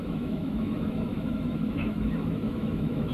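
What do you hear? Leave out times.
Steady low rumble of city background noise, like distant traffic.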